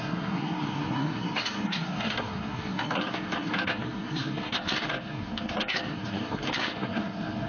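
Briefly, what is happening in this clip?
New Holland Kobelco E80B midi excavator digging: its diesel engine runs steadily under load, with a whine that comes and goes as the boom and bucket move.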